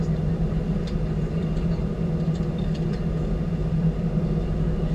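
Cabin noise inside a Boeing 737-800 rolling on the ground after landing: the engines and airframe give a steady low hum with a constant drone, and a few faint ticks sound now and then.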